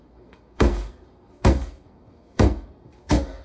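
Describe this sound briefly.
Wooden Irish fighting stick striking a Century freestanding heavy bag: sharp whacks, each dying away quickly.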